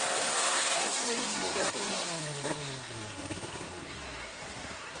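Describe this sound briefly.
Turbocharged Honda B18 1.8-litre four-cylinder running a power pull on a hub dyno.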